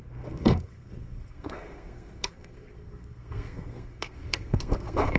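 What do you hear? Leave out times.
Handling noise on a fiberglass boat deck while a crappie is unhooked: scattered knocks and clicks.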